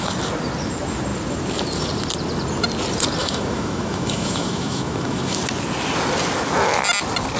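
Fingers crumbling and rubbing soil, with faint scratchy clicks. About seven seconds in, an XP Deus metal detector answers with a quick run of short, high-pitched beeps as the soil is passed over its search coil while a tiny target is pinpointed.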